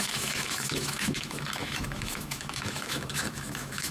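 A square of origami paper being folded and creased flat by hand, crinkling with many sharp little crackles as the folds are pressed down.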